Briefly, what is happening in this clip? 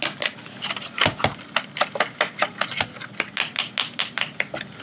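Paper edges being inked on an ink pad to distress them.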